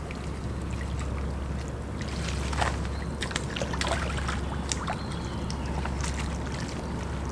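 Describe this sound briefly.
Water splashing and dripping as a large fishing keepnet is worked in the river's edge and the fish let out, with a few sharp splashes.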